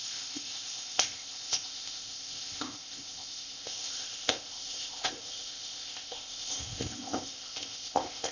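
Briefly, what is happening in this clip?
Chopped onions and ginger-garlic paste sizzling in hot oil in a kadhai, with a steady hiss and irregular sharp clicks and scrapes as a metal spoon stirs them against the pan. They are being sautéed until the rawness of the onion and garlic goes.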